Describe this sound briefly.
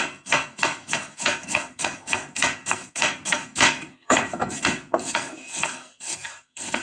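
Kitchen knife chopping onion on a cutting board.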